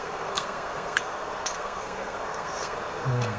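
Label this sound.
clicks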